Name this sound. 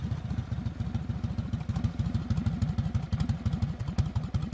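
motorcycle engine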